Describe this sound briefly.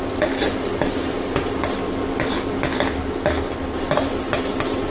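Metal spoon scraping and tapping against a plastic plate as fried chicken pieces are pushed off into a rice cooker.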